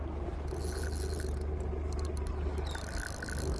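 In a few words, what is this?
fishing reel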